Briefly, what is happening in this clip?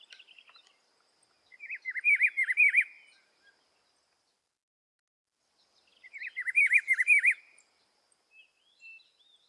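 Rufous-browed peppershrike (pitiguari) singing.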